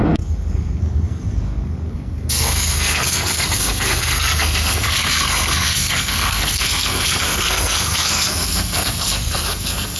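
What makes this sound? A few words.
motorcycle engine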